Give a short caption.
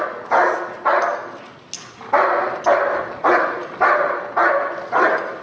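German Shepherd protection dogs barking again and again at a decoy in a bite suit, the guard barking meant to warn off a threat.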